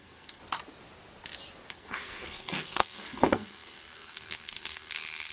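A few clicks and knocks of clips and wires being handled, then a flyback transformer driven by a 555-timer ignition coil driver starts up with a high-pitched whine of several steady tones that grows louder, a harsh hiss joining near the end.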